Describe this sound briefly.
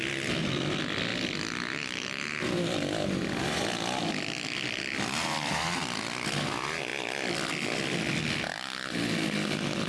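Racing quad bike engines revving, their pitch rising and falling again and again with throttle and gear changes as they work around a dirt track.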